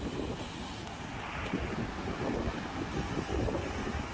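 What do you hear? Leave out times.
Wind buffeting the microphone over the rumble of surf breaking on the beach, a rough, gusting noise.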